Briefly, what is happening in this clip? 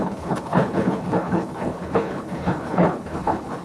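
Beko WTK104121W front-loading washing machine tumbling its load through soapy water in the wash.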